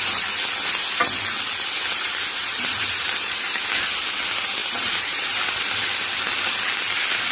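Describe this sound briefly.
Ground meat and sliced sausage sizzling steadily in a frying pan with tomato sauce and ketchup as a wooden spatula stirs them, with a few light clicks of the spatula against the pan.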